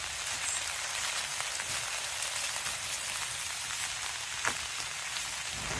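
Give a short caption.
Steady light rain falling.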